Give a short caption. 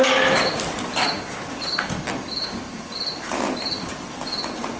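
A horse moving loose on the soft dirt of an indoor arena, with soft vocal sounds from the handler.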